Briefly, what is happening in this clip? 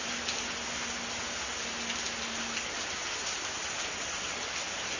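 Steady rain falling, an even dense hiss.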